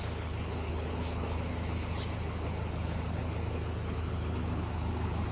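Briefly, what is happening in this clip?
A vehicle engine running steadily at idle: a low, even drone that does not change, with a few faint clicks over it.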